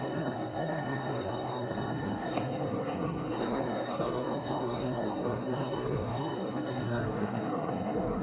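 A mall ride train running: steady running noise with a thin, constant high whine over it.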